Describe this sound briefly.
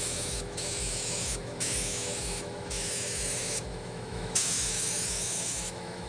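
Compressed-air paint spray gun hissing as it lays epoxy primer on a car chassis, in long passes broken by brief gaps where the trigger is released.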